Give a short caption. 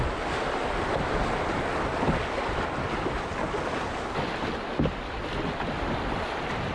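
Rushing river water through shallow rapids around an open canoe, with wind buffeting the microphone.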